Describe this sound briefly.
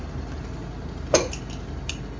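A few sparse light clicks and taps of a plastic strainer knocking against a glass bowl as fingers press mashed banana paste through the mesh.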